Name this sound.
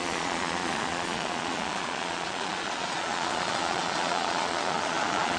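ocean waves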